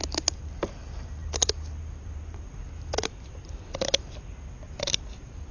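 Scissors snipping through the rib bones of a fluke (summer flounder) one after another: a run of sharp, irregular clicks, some in quick pairs, about one to two a second.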